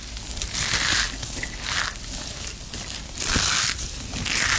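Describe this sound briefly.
Hands crushing balls of packed shredded soap, which give crisp, crunchy bursts as they break apart. Loud crunches come several times.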